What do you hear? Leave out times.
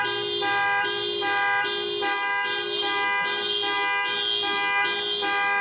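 Car alarm going off.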